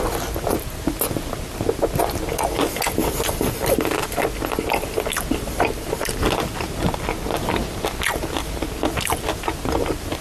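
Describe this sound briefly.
Close-miked chewing and crunching of extra-crispy air-fried chicken wings, with many short, sharp crackles of the skin breaking between the teeth.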